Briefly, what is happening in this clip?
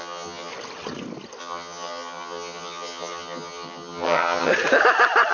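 Swimming-pool water sloshing and trickling.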